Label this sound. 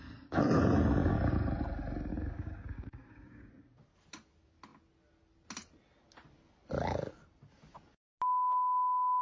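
beep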